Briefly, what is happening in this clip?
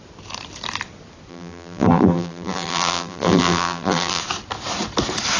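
Fingers raking and squeezing damp, sandy sieved mud in a plastic tub: irregular gritty crunching and scraping.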